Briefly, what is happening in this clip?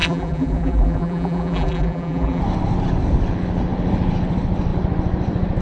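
Steady low engine hum over a low rumble, holding one pitch throughout.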